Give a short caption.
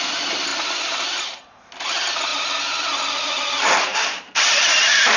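Cordless drill driving a hole saw through a thin sheet-metal plate, a harsh, high scraping whine that comes in several long runs broken by short pauses.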